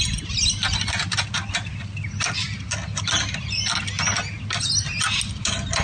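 Irregular light clicks and rattles from a metal antenna mast clamp as its nuts are finger-tightened onto the pole, with one louder click about two and a half seconds in.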